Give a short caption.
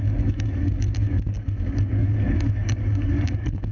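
Wind rushing over the microphone of a bicycle-mounted camera at racing speed: a loud, steady low rumble, with scattered clicks and rattles from the bike and road.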